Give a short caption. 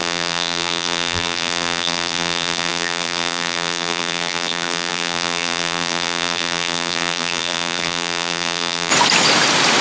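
Forest field recording of water: a steady patter of dripping drops over flowing, trickling water.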